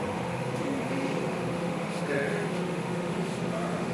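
Twin diesel engines of a 65-foot Ocean yacht running at cruise, a steady drone heard inside the cabin, with faint voices over it.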